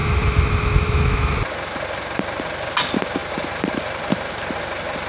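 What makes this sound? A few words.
crane engine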